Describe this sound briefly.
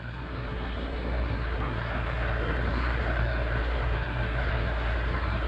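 Paramotor engine and propeller running at steady power in flight: a low, even drone.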